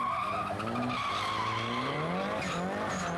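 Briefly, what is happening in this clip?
Nissan 200SX drift car's engine revving, its pitch rising and falling over and over as the car is held sideways through the corners, with tyres squealing.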